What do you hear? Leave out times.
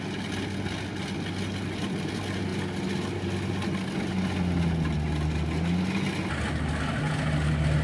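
Kubota tracked combine harvester's diesel engine running steadily as it cuts rice, growing louder as the machine comes closer.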